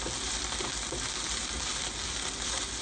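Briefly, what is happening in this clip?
Black bean and onion mixture sizzling steadily in a hot pan while being stirred, with a few faint clicks.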